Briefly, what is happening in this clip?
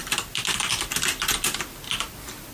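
Typing on a computer keyboard.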